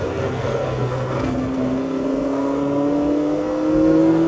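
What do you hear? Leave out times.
A Ferrari V8 race car's engine heard from inside the cockpit at racing speed.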